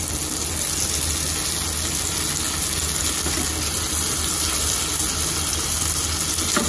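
Butter sizzling steadily in a hot frying pan as thick slices of custard-soaked French toast, coated in crushed feuilletine, fry in it.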